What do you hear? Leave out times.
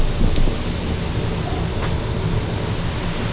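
Steady rushing hiss of the burner firing under a kettle of sugarcane juice, held on a low flame to warm the juice slowly.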